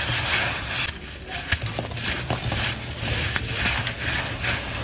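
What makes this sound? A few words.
powder crushing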